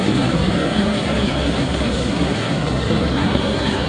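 Ferrari F40's twin-turbocharged V8 idling steadily.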